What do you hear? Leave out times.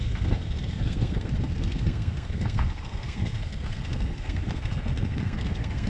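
Mountain bike rattling over a rough dirt trail, with a steady low rumble of tyres and wind on the microphone and scattered sharp knocks and clicks from the bike's frame and parts.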